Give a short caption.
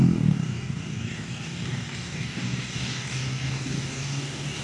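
Large cargo truck's diesel engine running loud as it pulls past close by.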